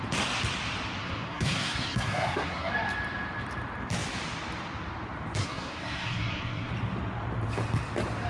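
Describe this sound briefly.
Volleyballs being hit in a defensive digging drill: sharp slaps of the coach's hand striking the ball and the player's forearm passes, with balls bouncing on the court.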